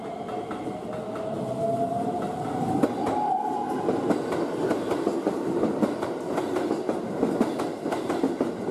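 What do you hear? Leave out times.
Keikyu electric trains running past at a station, with wheels clicking over the rail joints.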